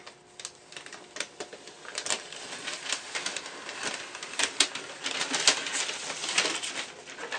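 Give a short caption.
Masking tape and masking paper being peeled off a freshly spray-painted test panel: irregular crackling and rustling in bursts.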